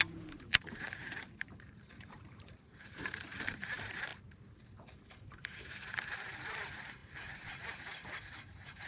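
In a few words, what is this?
boat motor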